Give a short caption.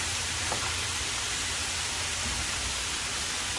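Smash burger patties sizzling steadily on a hot Blackstone flat-top griddle.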